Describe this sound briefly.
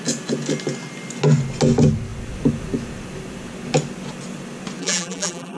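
Handling clicks and knocks of small bolts and hardware against a metal plate as they are fitted by hand, irregular and scattered.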